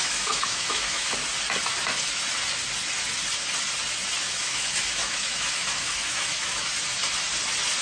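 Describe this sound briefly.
A steady sizzling hiss as hot cooked buckwheat is stirred with a spoon in a steel pot.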